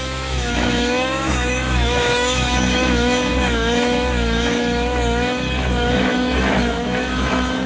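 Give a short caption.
Nitro RC helicopter's O.S. 105 HZ-R two-stroke glow engine with a Powerboost tuned pipe running at high speed, with its pitch wavering and dipping under changing load during aerobatic manoeuvres. The engine is set up slightly rich and trails smoke.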